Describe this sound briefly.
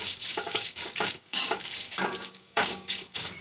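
Metal spatula scraping and clinking against a wok as small dried fish are stir-fried, in quick, irregular strokes, some ringing briefly.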